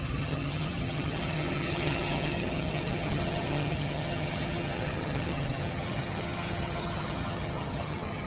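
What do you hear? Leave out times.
Twin-engine jet airliner landing on the runway: a steady rush of jet engine noise with a deep rumble.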